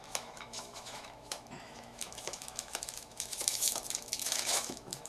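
Foil Magic: The Gathering booster pack wrapper crinkling and tearing open by hand, after a few light clicks; the crinkling is densest and loudest about two-thirds of the way in.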